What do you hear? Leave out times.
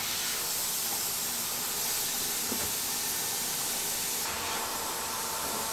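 Steady loud hissing of ceramics-factory machinery with a constant whine, broken by a few light clicks and knocks.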